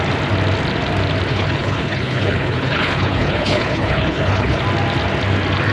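Pot of potatoes in tomato sauce simmering on a stove: a steady rushing noise with a low hum under it.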